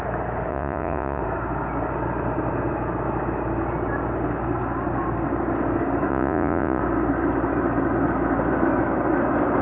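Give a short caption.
A 15-inch gauge steam locomotive hauling a passenger train, its running sound growing steadily louder as it approaches.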